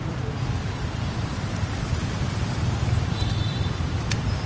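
Street traffic: the steady low rumble of cars and motorcycles moving slowly past, with a sharp click a little after four seconds in.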